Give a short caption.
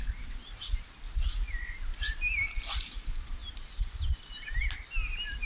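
Birds chirping and singing in short, scattered phrases, with wind buffeting the microphone in irregular low gusts.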